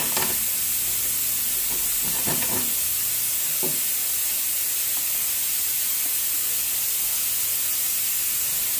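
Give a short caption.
Garlic clove grated on a stainless steel box grater.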